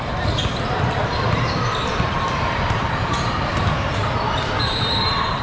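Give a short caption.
Basketball game in a large echoing hall: a ball bouncing on the court, sneakers squeaking in short chirps, and a steady background of players' and spectators' voices.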